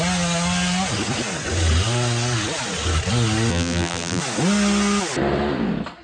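Two-stroke gas chainsaw cutting through a wooden block in a vise; its engine pitch sags under load and picks back up several times as the chain bites and clears. The saw runs strong after its low-speed carburettor screw was tweaked, and the sound falls away sharply near the end.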